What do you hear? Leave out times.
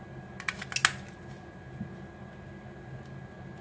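Small plastic clicks and taps as AA batteries are pressed into a Panasonic air-conditioner remote's battery compartment.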